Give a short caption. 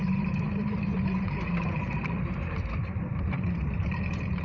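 Off-road jeep engine running as the vehicle drives over a rough dirt track, heard from on board, with a steady low rumble and scattered short rattles and knocks from the bouncing vehicle.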